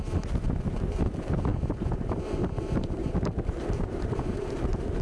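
Strong wind buffeting the microphone as it moves fast downhill, over a steady low rumble from the rolling on the road, with scattered small clicks.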